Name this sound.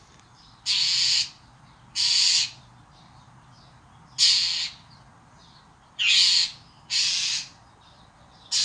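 songbird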